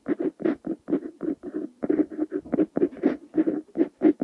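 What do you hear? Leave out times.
Parker Jotter fountain pen's steel nib scratching across paper as Korean characters are handwritten, in quick short strokes.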